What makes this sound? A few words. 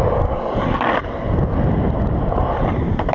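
skateboard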